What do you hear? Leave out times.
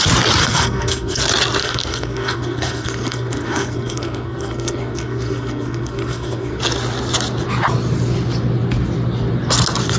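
Paper puppets being handled and folded.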